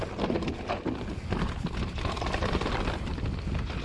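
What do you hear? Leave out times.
A mountain bike descending rough, rocky dirt singletrack, heard from the rider's helmet camera: tyres rumbling over dirt and stones, with constant knocks and rattles from the bike over the rough ground and wind buffeting the microphone.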